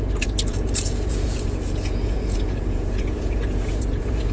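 A person chewing food close to the microphone, with soft scattered clicks and smacks of the mouth, over a steady low hum.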